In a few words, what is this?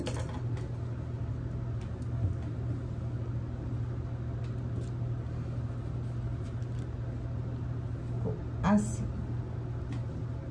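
sewing machine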